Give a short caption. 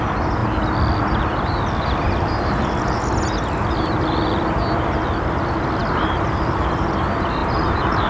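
Boeing 777 freighter's GE90 jet engines running at taxi power, a steady noise with a low hum.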